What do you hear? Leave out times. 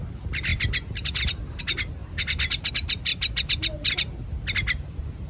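Young common mynas calling over and over while being hand-fed: short begging calls in irregular bursts.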